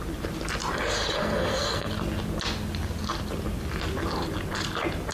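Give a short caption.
Close-up chewing and mouth sounds of a person eating rice and mutton curry by hand.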